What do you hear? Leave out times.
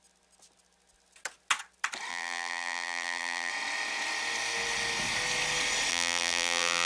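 Scattered small clicks and taps of tools on the bench.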